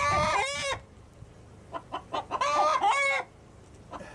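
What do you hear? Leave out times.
Backyard chickens.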